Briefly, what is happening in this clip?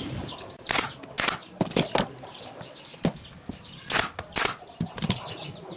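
Sharp wooden knocks and clicks, mostly in pairs, as small pine pieces are handled and set against a wooden frame. Faint chirping runs underneath.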